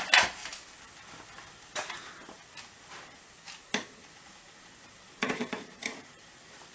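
Sheet-aluminium recessed-light can housing and its attached metal junction box being handled and moved on a tabletop: thin sheet metal clattering and knocking. There is a burst of clatter at the start, single knocks about one and a half and three and a half seconds in, and another short burst of clatter near the end.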